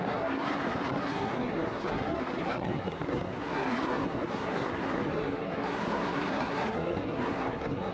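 Wind buffeting the microphone of a skier's body-worn camera on a downhill run, mixed with the hiss and scrape of skis sliding over packed snow. It eases a little near the end.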